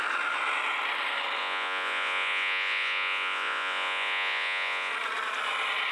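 Model CSX GE AC6000CW diesel locomotive rolling past close by, its wheels running on the rails and its drive gearing whirring in a steady mechanical clatter, with the intermodal cars following behind.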